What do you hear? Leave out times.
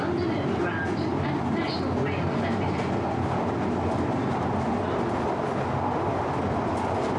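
London Underground Victoria line train running, heard from inside the carriage: a loud, steady rumble and rattle of wheels and motors.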